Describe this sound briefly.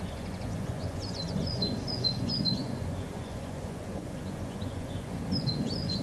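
Countryside ambience.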